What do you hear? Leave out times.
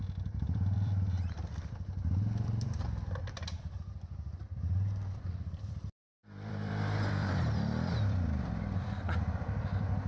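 Six-wheeled ATV engine revving in repeated bursts, rising and falling, as it climbs a steep dirt bank, with a few sharp clacks.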